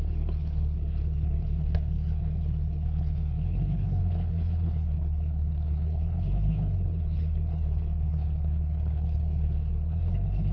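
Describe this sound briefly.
Steady low rumble of a vehicle's engine and road noise while driving, with the engine note shifting now and then.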